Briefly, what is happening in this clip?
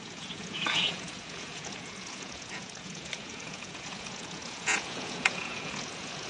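Stew simmering in a clay tajine over a charcoal brazier: a steady soft hiss with a few brief pops.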